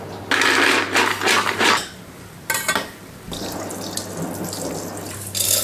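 Mixed dal lentils swirled in water in a steel bowl to rinse them, the water sloshing in short bursts against the metal, with a light clink about two and a half seconds in. Near the end comes another splash as they are tipped into a steel pressure cooker.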